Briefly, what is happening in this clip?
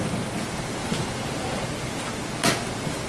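Soft taps and rustling of a hand handling an acrylic display case.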